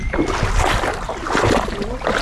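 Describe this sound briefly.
Shallow river water splashing and sloshing in uneven strokes, as from wading or handling gear in the water.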